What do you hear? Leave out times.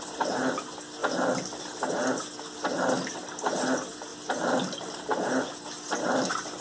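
Electrolux Turbo Limpeza 8 kg top-loading washing machine agitating a full tub of water and rugs on its normal, non-turbo setting.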